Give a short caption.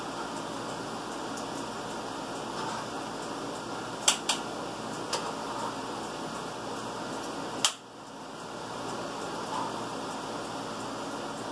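Steady fan-like hum of room noise, with a few light clicks and knocks of things handled at a kitchen counter.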